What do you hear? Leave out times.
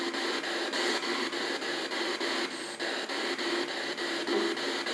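P-SB7 Spirit Box radio scanning through FM stations, played through an external speaker: a steady hiss of radio static, with a few brief dips where the sound drops out.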